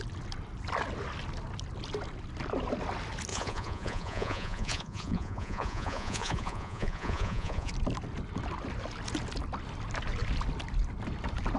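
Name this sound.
kayak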